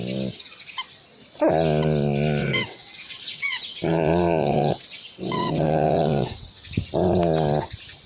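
Alaskan malamute growling playfully as it plays with a toy, in about five low, drawn-out grumbles, each up to about a second long. A few short high squeaks come between them.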